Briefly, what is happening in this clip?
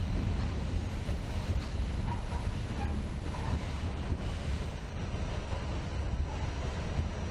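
New York City subway D train running along the track: a steady rumble of wheels and cars.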